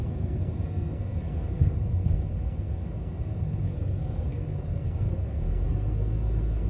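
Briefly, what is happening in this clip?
Steady low rumble of a car driving, heard from inside the cabin: road and engine noise.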